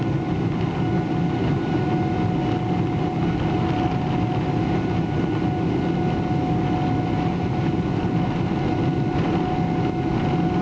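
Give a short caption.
Boeing 777-300ER's GE90 turbofan engines heard from inside the cabin while the jet taxis at low thrust: a steady fan whine over a dense low rumble.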